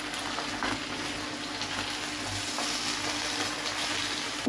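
Savoy cabbage frying in a pan with a steady sizzle, a few light clicks along the way and a louder knock near the end.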